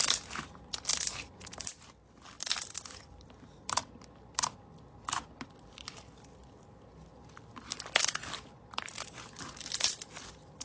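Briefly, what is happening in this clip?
White slime with coloured sprinkles being pressed and squeezed by hand, giving short wet crackles and pops as air trapped in it bursts.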